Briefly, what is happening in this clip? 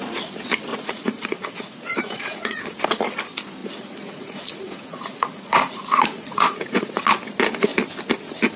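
Close-miked chewing of French fries with sauce.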